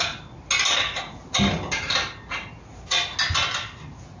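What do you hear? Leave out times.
Irregular metal clinks and scrapes as a clamp and a steel pipe are worked loose from a corrugated flexible metal pipe, about a dozen short knocks and rasps in uneven succession.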